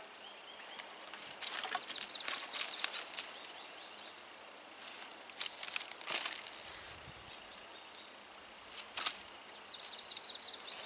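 Footsteps crunching and snapping on dry twigs and driftwood debris, in several short bursts of crackling. Near the end a small bird gives a brief trill of quick repeated notes.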